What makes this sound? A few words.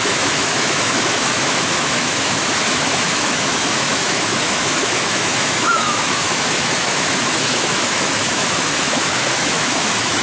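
stream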